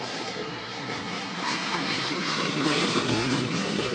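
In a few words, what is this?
jet aircraft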